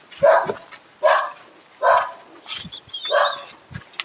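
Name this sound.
rooster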